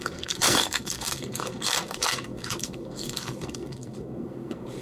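Foil trading-card pack wrapper crinkling as it is pulled open and the cards slid out, with a few sharp crackles in the first three seconds.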